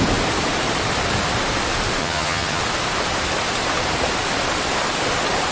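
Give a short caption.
Steady rain falling.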